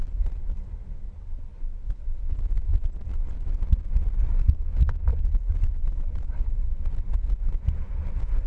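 Wind buffeting on a helmet-mounted camera's microphone, a heavy low rumble, with many rattles and knocks from a downhill mountain bike rolling fast over rocky dirt trail.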